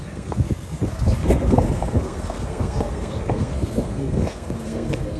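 Footsteps of a crowd on hard ground, irregular heel clicks and shuffling, over murmuring voices.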